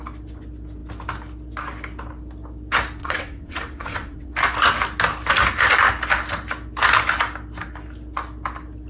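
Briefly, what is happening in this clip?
A plastic Dog Brick puzzle feeder clicking and clattering as a puppy noses and paws at its sliding lids and lift-out bone pieces to get at food. Scattered light clicks.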